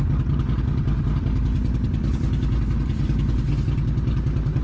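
ATV engine idling steadily with a low, even running sound.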